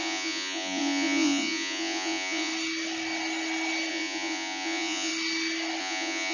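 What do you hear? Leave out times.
Handheld electric pet grooming dryer-brush running: a steady motor hum with a rushing airflow hiss as it is worked over a dog's coat.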